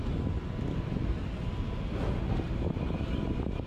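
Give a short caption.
City street traffic: a steady rumble of passing vehicles, with a faint, thin steady tone running through most of it and a few short clicks.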